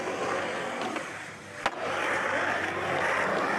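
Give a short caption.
Skateboard wheels rolling and carving on the concrete of a skate bowl, a steady rushing roll.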